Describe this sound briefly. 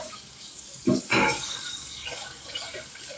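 Kitchen tap running into a sink while a pan is rinsed.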